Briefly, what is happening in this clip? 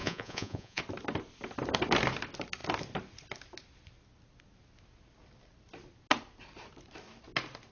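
A bag rustling and crinkling as a cat scrabbles and moves about in it, in irregular bouts with short pauses between, and one sharp click in a lull.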